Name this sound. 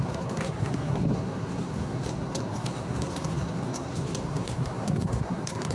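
ambient noise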